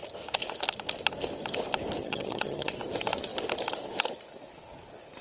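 Hurried footsteps crunching over dry leaves, wood chips and twigs, with sharp snaps and crackles among them; the steps stop about three and a half seconds in.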